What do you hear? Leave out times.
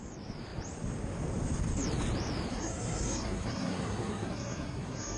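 Rushing roar of a big whitewater rapid at high flow, with water crashing around a kayak.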